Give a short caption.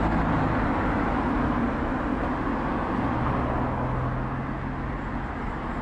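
Cars passing along a city street.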